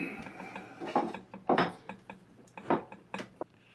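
Singer 127 sewing machine being tipped back and handled: a fading scrape, then several sharp metal knocks and clicks at uneven spacing.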